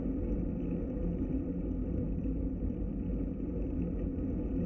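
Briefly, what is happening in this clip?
Steady, loud rumble of wind and road vibration on a bicycle-mounted camera riding at speed on asphalt, with a few faint clicks.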